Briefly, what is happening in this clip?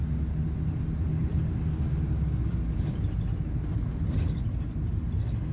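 Plaxton Beaver 2 minibus's diesel engine running as the bus drives along, heard from inside the saloon together with road and tyre noise.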